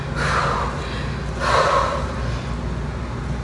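A woman breathing hard from exertion during a Swiss ball ab and pushup set: two forceful breaths about a second and a half apart, over a low steady room hum.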